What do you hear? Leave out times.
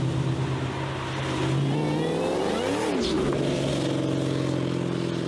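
Ford Mustang accelerating hard, its engine revving up in repeated rising pulls through the gears.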